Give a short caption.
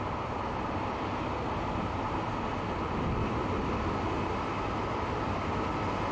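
A train running past at speed, a steady rolling rush of wheels on rail that slowly grows louder.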